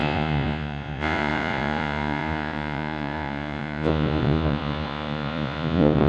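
Kubota M6040SU tractor's diesel engine running steadily under load as it hauls a laden trailer through a muddy rice field. The sound shifts abruptly twice, rougher and choppier in the last few seconds.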